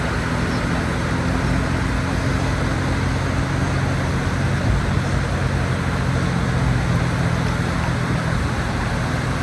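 A steady low engine drone, with wind and moving water hissing over it.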